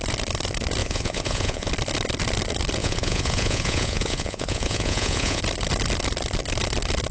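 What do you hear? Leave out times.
Wind buffeting the camera's microphone and the mountain bike rattling over a loose gravel track on a fast downhill run: a loud, constant rush and rumble with frequent small knocks.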